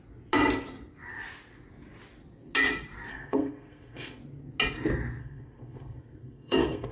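A metal spoon stirring a raw vegetable mixture in a stainless-steel karahi, knocking against the pan in sharp clanks about every two seconds, with softer scrapes and knocks between. The mixture is not yet on the heat.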